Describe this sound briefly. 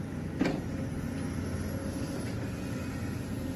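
Heavy excavator's diesel engine running steadily while it works, its hum swelling and easing as the load changes.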